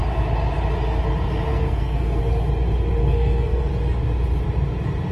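Driverless Dubai Metro train running at speed, heard from inside the front car: a steady low rumble of wheels on rail with a faint steady hum above it.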